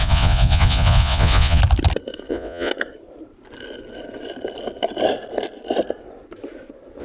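Dense, rapid mechanical clicking for about three seconds. After that comes lighter, scattered clicking over a faint steady high tone, which fades about a second before the end.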